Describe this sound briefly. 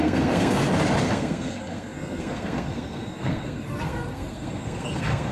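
Freight train wheels clattering over a rail crossing diamond as flatcars carrying trailers roll past, with a few sharp clacks.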